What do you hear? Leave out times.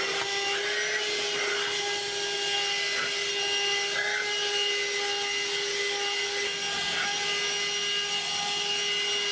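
AGARO Extreme handheld wet & dry car vacuum cleaner running with its nozzle worked directly over seat fabric and floor carpet: a steady high motor whine with a rush of suction air and a couple of brief clicks.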